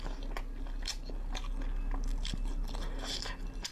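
Close-miked eating sounds of braised chicken: chewing with irregular wet smacks and clicks, about two or three a second.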